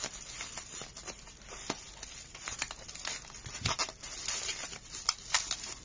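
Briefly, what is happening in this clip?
Plastic bubble wrap crinkling and crackling in irregular bursts as it is handled, cut with scissors and pulled open, with small tearing sounds.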